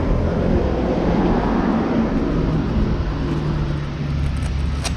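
Motorbike engine idling steadily while stopped. A single sharp click comes near the end.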